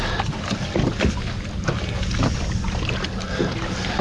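Boat on open water: a steady low rumble of water against the hull and wind on the microphone, with scattered small knocks and a sharp loud knock near the end.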